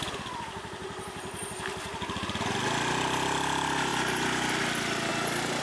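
Small motor scooter engine ticking over with a fast, even pulse, then revving up as it pulls away about three seconds in. It is loudest around four seconds and fades as it rides off.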